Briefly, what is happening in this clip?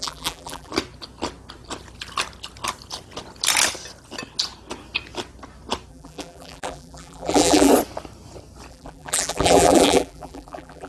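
Close-up eating sounds.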